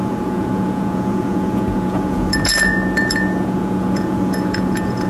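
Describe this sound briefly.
Ice cubes clinking in an empty drinking glass as a kitten paws at them.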